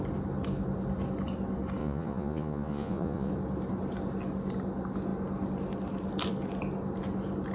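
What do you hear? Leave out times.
Close-up burger chewing: soft, wet squishing mouth sounds with many small scattered clicks and smacks, over a steady low hum.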